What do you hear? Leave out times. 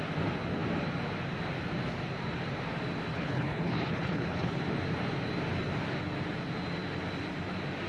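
Fried-snack production line machinery running: a steady, loud mechanical hum and rush with a thin constant high whine.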